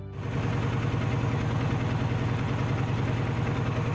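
Inboard engine of a wooden river boat running steadily, heard on board, with a rapid even beat; it cuts in just after a brief gap near the start.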